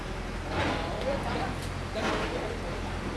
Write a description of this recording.
Small village, Traffic Sound, Sound Construction, Zoom H2n MS+XY